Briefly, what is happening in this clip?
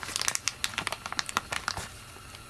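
Plastic packaging of a carburetor seal kit being crinkled and handled to get the new rubber shutoff disc out.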